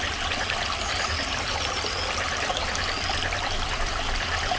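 Aquarium water trickling and splashing steadily, with small bubbling blips now and then.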